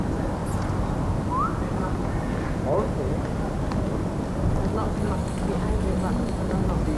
Berlin: Vermessungspunkt Maybachufer / Bürknerstraße - Klangvermessung Kreuzkölln ::: 17.04.2013 ::: 02:13